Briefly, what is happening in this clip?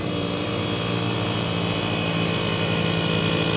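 Small dirt bike engine running hard, its pitch rising and falling as it revs up and shifts.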